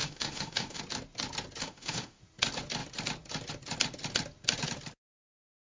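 Typewriter keys typing in a quick, uneven run of clicks, with a short pause about halfway through; the typing stops shortly before the end.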